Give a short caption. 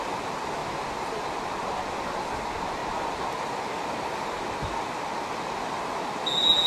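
Steady rush of fast-flowing floodwater.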